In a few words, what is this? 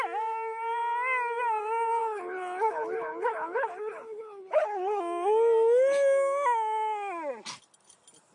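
dog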